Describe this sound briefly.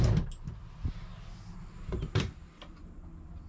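Camper interior doors being handled.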